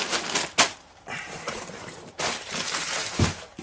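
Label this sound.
plastic packaging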